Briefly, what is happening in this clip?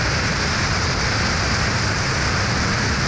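Steady rush of wind over a camera mounted under the wing of an Aeroprakt A22 light aircraft in flight at about 100 km/h, with the low drone of its engine and propeller underneath.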